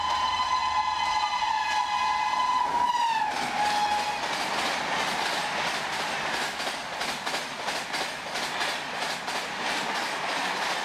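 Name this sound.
train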